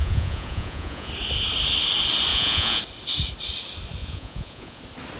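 A hiss lasting about a second and a half that cuts off suddenly, after wind buffeting the microphone at the start.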